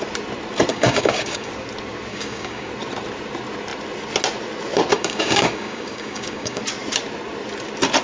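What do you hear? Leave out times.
Packing tape on a cardboard shipping box being slit with a pocket knife and the box being opened.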